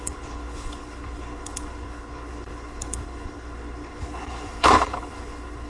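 A few light clicks from a computer mouse and keyboard over a steady room hum, with one louder sharp knock about five seconds in.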